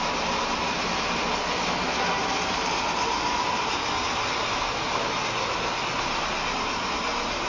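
Steady rushing background noise with a faint thin hum in it, and no distinct events.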